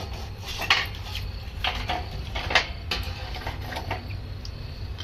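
A knife blade prodding and knocking charcoal lumps in a small metal barbecue grill: a few irregular clicks and clinks, the sharpest about a second in and near three seconds in, over a low steady hum.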